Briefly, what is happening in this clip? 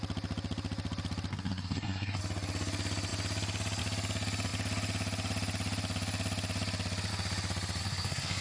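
1991 Honda Fourtrax 300 4x4 ATV's single-cylinder four-stroke engine idling steadily, heard up close.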